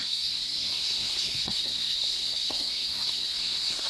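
Tropical forest insect chorus, a steady high-pitched drone, with a few short clicks and snaps scattered through it.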